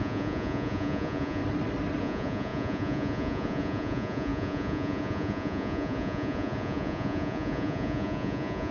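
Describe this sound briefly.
Fini Plus 20 15 kW rotary screw air compressor running steadily on a test start after a control-unit replacement.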